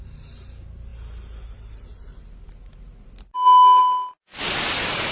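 Television test-pattern beep: a loud, steady single high tone lasting just under a second, followed after a short gap by loud TV static hiss. Before it, only a faint low hum.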